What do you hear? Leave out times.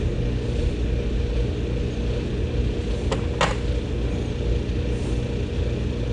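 A hand crimping tool squeezing ring terminals onto wire leads: a few sharp clicks and clacks of tool and metal.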